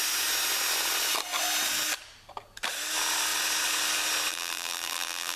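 Cordless drill running steadily with a 3.5 mm bit, drilling a clearance hole through an acrylic grille panel and vacuum-formed plastic case. It stops about two seconds in, and after a short pause with a few small clicks it starts again and runs steadily on.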